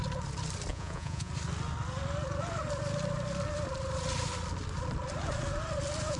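Sur Ron electric dirt bike's motor whining while riding, its pitch wandering up and down with the throttle, over a steady low rumble.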